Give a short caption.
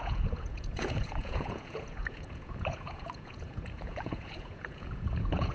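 Kayak being paddled: water splashing and dripping around the paddle and hull, with many small irregular splashes and knocks.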